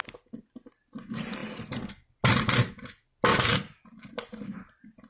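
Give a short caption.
A die-cast toy car rolled by hand across a wooden surface: its small wheels rumble, with scattered light clicks and knocks.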